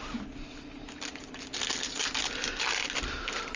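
A foil Yu-Gi-Oh! Tournament Pack 15 booster wrapper being torn open by hand, crinkling and crackling in a run of sharp rustles over the last two seconds.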